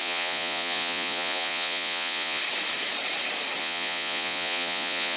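Multnomah Falls, a tall two-tiered waterfall, rushing steadily: an even, unbroken hiss of falling water.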